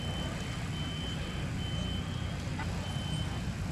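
A vehicle's reversing alarm beeping on and off, a thin high tone about once a second, over a steady low rumble.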